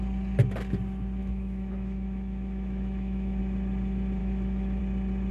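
JCB telehandler's diesel engine running steadily at idle, heard from inside the cab, with two short knocks in the first second.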